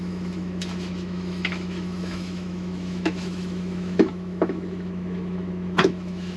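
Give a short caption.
Cordless drill driving stainless-steel screws through a composting toilet's base into the floor, in four short bursts with clicks between them, over a steady low hum.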